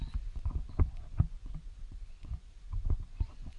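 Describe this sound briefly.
Traxxas Maxx RC monster truck driving, its electric motor whining in short irregular bursts among many thumps and knocks.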